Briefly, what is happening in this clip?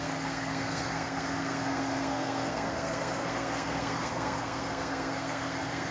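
John Deere 2058 combine harvester cutting wheat: its diesel engine and threshing machinery running with a steady hum over a dense mechanical rush, growing gradually louder as the machine comes close and passes.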